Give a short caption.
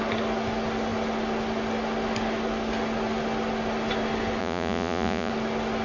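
Steady machine hum with a few fixed tones, from a fan or appliance running in the room, and a few faint light clicks of small metal pins being handled.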